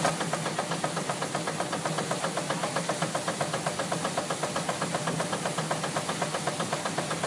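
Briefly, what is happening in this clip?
1919 Emerson-Brantingham 60 hp steam engine running under belt load, driving a threshing machine: a fast, even beat over a steady low hum.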